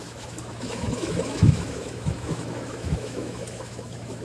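Seawater sloshing and lapping against the concrete blocks of a breakwater, with a few soft low thumps.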